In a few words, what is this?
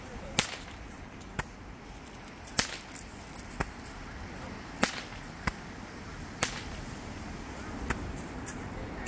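firework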